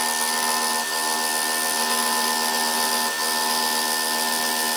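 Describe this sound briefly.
Scroll saw running at a steady speed, its fine reciprocating blade cutting through a thick wooden board: a steady hum with a hiss.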